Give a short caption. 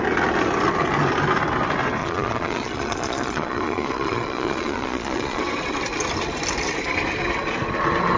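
Scale RC rock crawler trucks' electric motors and geared drivetrains whirring steadily as they crawl over rock.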